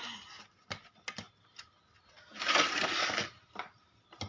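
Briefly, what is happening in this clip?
Light metallic clicks and short scrapes of an Allen key and steel bolts being worked into the bolt holes of a high-pressure pump's crankcase.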